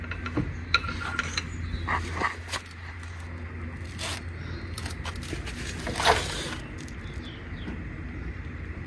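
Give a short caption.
Scattered light metallic clicks and short scrapes as a swivel-head ratchet with a cheat bar is worked on a seized T55 Torx caliper-bracket bolt.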